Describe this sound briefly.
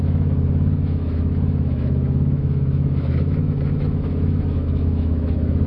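Can-Am Maverick Sport XRC side-by-side's Rotax V-twin engine running steadily as it crawls over a rough forest trail, with a few knocks from the machine.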